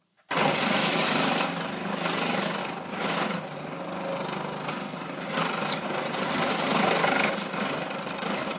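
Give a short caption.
Food processor motor running with its grating disc shredding a block of butter pushed down the feed tube.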